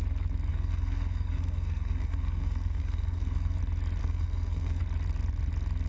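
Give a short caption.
Harley-Davidson Road Glide Custom's V-twin engine running steadily at highway cruising speed, mixed with heavy wind noise on the microphone.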